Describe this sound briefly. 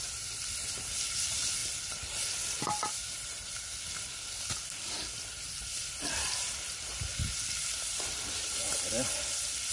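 Pork frying in a metal pot over campfire coals: a steady hissing sizzle as the meat is fried off. A few sharp pops and crackles break through.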